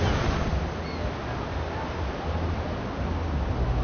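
Ocean surf washing steadily on the beach, with wind buffeting the microphone in an uneven low rumble.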